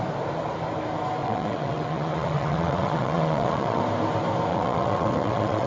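JR KiHa 120 single-car diesel railcar's engine running with a steady drone as the railcar moves slowly along the station track, its pitch shifting slightly about two seconds in.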